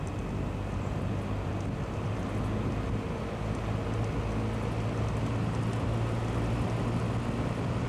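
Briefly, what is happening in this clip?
General Electric W-26 window box fan's shaded-pole motor starting up on medium speed: the blades spin up gradually.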